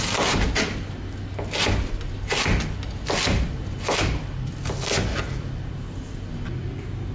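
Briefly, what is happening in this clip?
Chef's knife slicing through a halved onion on a plastic cutting board.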